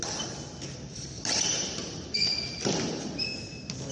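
Badminton rally: rackets strike the shuttlecock with sharp smacks, four times in about three seconds, while sneakers give short high squeaks on the court floor.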